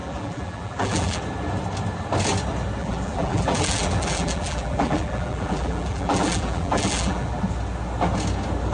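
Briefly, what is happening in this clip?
JR West 221 series electric train running, heard from inside motor car Moha 221-66: a steady low rumble with irregular clacks of the wheels over rail joints.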